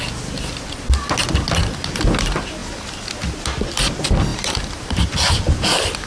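Knife shaving the skin off a green papaya in quick short strokes: irregular runs of brief rasping scrapes, with a few dull knocks as the fruit shifts on a wooden chopping board.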